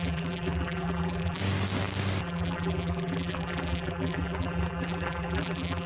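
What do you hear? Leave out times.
Old film soundtrack running with no sound on it.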